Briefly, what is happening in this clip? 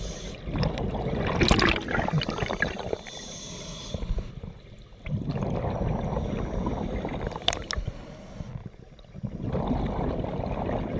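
Scuba divers breathing through regulators underwater.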